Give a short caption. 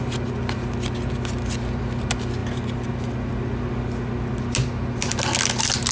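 A foil baseball card pack wrapper (2021 Topps Update) being torn open and crinkled by hand.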